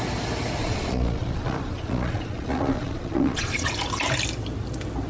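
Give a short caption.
Water being poured into a large pot of soup, splashing and pattering into the liquid.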